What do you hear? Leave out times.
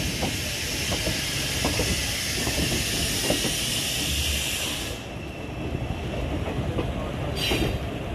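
Running noise of a train heard from on board: steel wheels rattling and clicking irregularly over rail joints and points, with a loud high rushing hiss while goods wagons pass on the next track.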